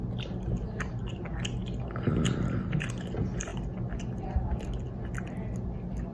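A person biting and chewing a chewy rainbow SweeTARTS rope candy, a faint run of irregular wet mouth clicks and smacks from the sticky, hard-to-chew rope.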